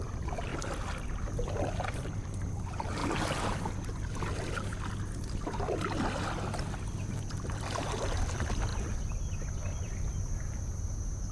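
Kayak moving through swamp water, with water swishing at the hull in uneven strokes over a steady low rumble.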